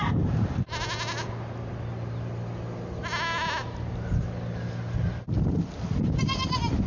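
Goats bleating: one bleat at the very start, then three more quavering bleats spaced about two to three seconds apart.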